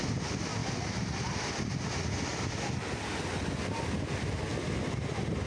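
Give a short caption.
Sea wind buffeting a phone microphone in a loud, steady low rush, with surf breaking on the beach behind it.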